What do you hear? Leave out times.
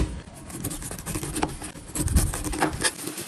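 Crisp crunching and crackling as a cleaver-shaped M42 high-speed steel knife slices down through a pineapple's tough rind, in a string of irregular cuts with a few sharper clicks.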